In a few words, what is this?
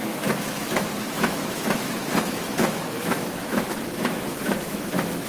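wrapping machine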